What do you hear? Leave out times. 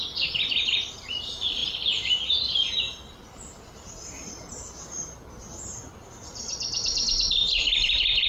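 A songbird singing.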